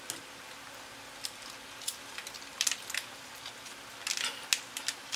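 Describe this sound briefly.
Irregular light clicks and taps over a steady low hum.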